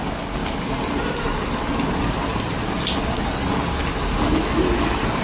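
Potato-and-Indomie-noodle pieces deep-frying in very hot oil: a steady sizzle of bubbling oil with scattered small crackling pops.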